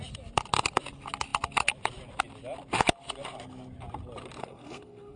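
Close handling noise: a flurry of sharp clicks, knocks and rubbing from hands on the plane-mounted camera as the RC plane is picked up and set down on the grass, settling down about halfway through, with faint voices behind.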